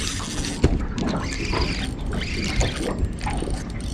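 Spinning fishing reel being wound in, its gears whirring and clicking, while a hooked fish is fought on the line.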